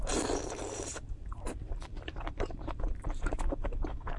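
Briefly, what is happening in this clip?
Close-miked eating of spicy fried skewers, mainly sauce-coated sausages: steady wet chewing clicks, broken by about half a dozen louder crunchy bites.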